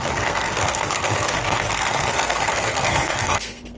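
Hand-cranked coffee grinder with a metal burr hopper on a wooden base grinding coffee beans, a steady rattling grind as the handle turns; it stops shortly before the end.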